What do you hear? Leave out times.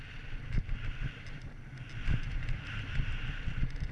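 Mountain bike ridden fast down a dirt trail, heard from a camera on the bike or rider: wind rushing over the microphone, tyres rolling over dirt and the bike rattling.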